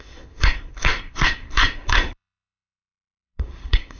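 A chef's knife chopping sticks of raw sweet potato into small dice on a cutting board. Five or six sharp strikes come at about three a second, then the sound drops out completely for about a second, then the chopping starts again near the end.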